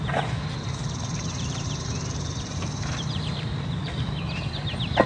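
Outdoor ambience: small birds chirping in short falling notes over a steady low hum, with a faint high trill in the first half. A single sharp click sounds about four and a half seconds in.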